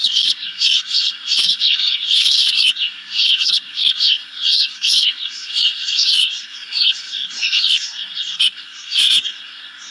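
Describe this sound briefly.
Juvenile ospreys calling from the nest: long runs of rapid, high, piercing chirps, repeated throughout with short gaps. A faint steady high tone runs underneath.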